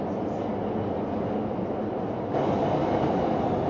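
Subway train running, heard from inside the carriage as a steady rumble and rush. About two and a half seconds in, the noise gets louder and brighter.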